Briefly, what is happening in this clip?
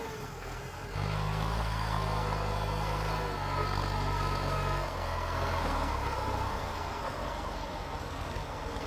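Kubota M8540 tractor's diesel engine working under load as its front blade pushes soil, the engine note rising and falling repeatedly with the revs.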